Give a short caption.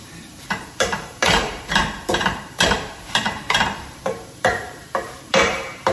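A stirring utensil knocking and scraping against a cooking pan as a turmeric and gram-flour barfi mixture is stirred.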